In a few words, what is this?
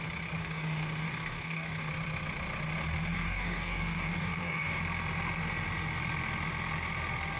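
tractor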